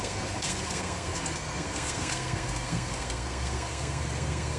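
Inside a LiAZ-6213.22 articulated city bus under way: a steady engine hum and road noise. A few sharp rattling clicks come about half a second and two seconds in, and the engine note settles lower about three seconds in.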